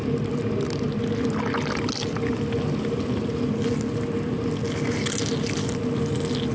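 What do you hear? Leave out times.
Bare hands squeezing and mixing grated vegetables soaked in vinegar in a glass bowl: a few short wet squelches.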